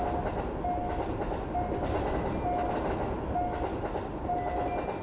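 A passenger train running over a level crossing, with a steady rumble and clatter of the cars on the rails that eases slightly near the end. Over it, the crossing's warning signal sounds a single short tone about once a second.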